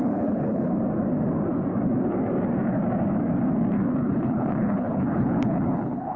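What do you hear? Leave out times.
Jet noise from a pair of Panavia Tornado IDS, each powered by two RB199 turbofans, flying overhead: loud and steady.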